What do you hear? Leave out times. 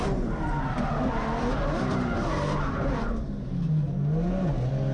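Toyota JZX100 drift car heard from inside the cabin: the engine revving up and down over and over as the car is held in a drift, with tyres skidding and squealing.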